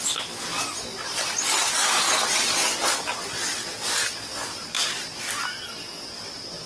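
Soft rustling and a few sharp clicks as monkeys shift about in a leafy tree, the loudest click about five seconds in. A faint steady high tone sits underneath in the second half.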